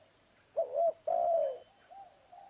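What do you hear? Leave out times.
Spotted dove (tekukur, blorok or leopard colour variety) cooing in repeated short phrases.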